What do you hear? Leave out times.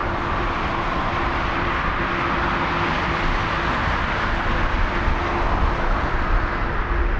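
Boeing 787 Dreamliner's GEnx-1B turbofan engines climbing out after takeoff: a loud, steady jet roar that swells slightly mid-way, with a steady low tone running through it.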